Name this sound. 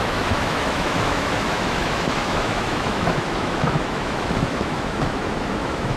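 stream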